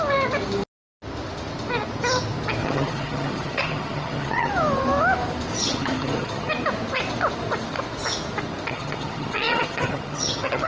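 Indian ringneck parakeet vocalizing: a few drawn-out calls that glide up and down in pitch, near the start, around four and a half seconds in and near the end, with quick short chirps and clicks between them. The sound drops out completely for a moment just after half a second in.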